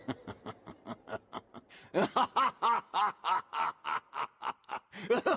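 A man's voice-acted laughter. It starts as a quiet snicker through clenched teeth, then about two seconds in breaks into loud, rapid open-mouthed laughing, about six 'ha's a second, with a brief catch of breath about five seconds in.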